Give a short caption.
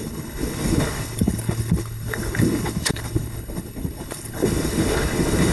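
Fishing gear being handled aboard a plastic kayak.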